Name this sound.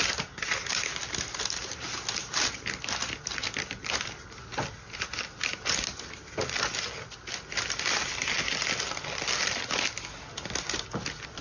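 baking paper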